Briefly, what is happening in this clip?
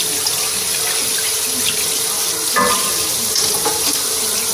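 Kitchen faucet running steadily onto crab legs in a metal colander as they are rinsed.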